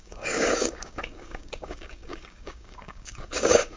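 A person eating a mouthful of noodles and enoki mushrooms close to the microphone: a loud slurp about half a second in, then wet chewing with many small clicks, and a second slurp near the end.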